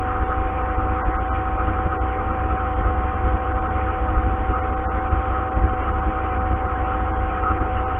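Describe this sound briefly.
Steady low background hum with a few faint, even whining tones over a light hiss; nothing changes through it.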